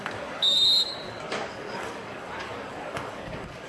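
A short, loud, steady whistle blast about half a second in, then sharp thuds of a volleyball being hit, over the chatter of a large crowd.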